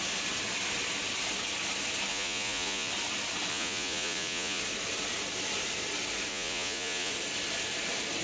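Water rushing steadily through a YCM-02 combi drum filter for koi ponds during a flow test, a constant even wash of noise with a faint high steady whine under it.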